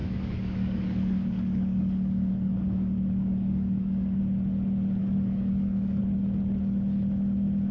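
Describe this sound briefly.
Yamaha MT-07's parallel-twin engine running at a steady highway cruise, a constant low drone, over wind rush and wet-road hiss.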